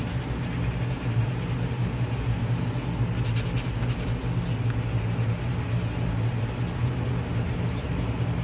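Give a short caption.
Coloured pencil scratching steadily on watercolour paper as it colours, over a low steady hum.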